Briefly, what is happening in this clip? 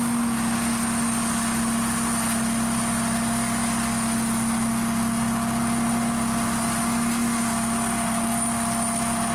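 Sakpattana KM AMT corn combine harvester running steadily while harvesting: an unchanging machine drone with a thin high whine above it.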